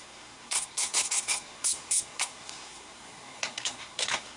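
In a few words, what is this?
pencil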